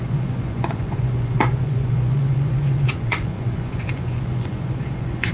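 A few short, sharp clicks from a clear plastic clamshell package being handled, the loudest about three seconds in, over a faint low hum.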